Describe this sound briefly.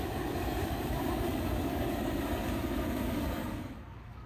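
Propane burner of a hot-air balloon firing during lift-off, a steady rushing noise that heats the envelope.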